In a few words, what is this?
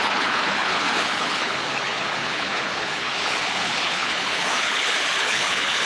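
road traffic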